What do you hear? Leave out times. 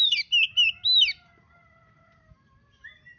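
Oriental magpie-robin singing.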